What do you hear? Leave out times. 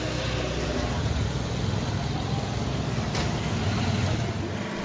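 Motor traffic passing on the street.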